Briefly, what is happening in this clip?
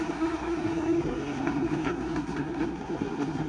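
Caterpillar 312BL excavator running steadily with a constant engine tone, while many short, sharp cracks and snaps of breaking wood and crushed brush sound at irregular moments as it clears land.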